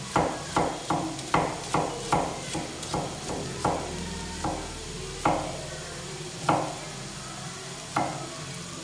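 Sliced shallots frying in oil in a pan, a faint steady sizzle. Over it comes a run of sharp knocks with short ringing tails, about three a second at first, then slowing to a few single knocks.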